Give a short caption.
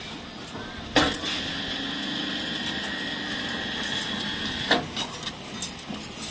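Electric rebar bending machine running while its turntable bends a bundle of steel bars around the pin into triangular stirrups.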